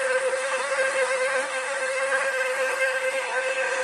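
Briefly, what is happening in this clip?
Omniturn CNC lathe knurling the outside diameter of a spinning metal part: a steady machine whine under the even hiss of two air-driven mist oilers.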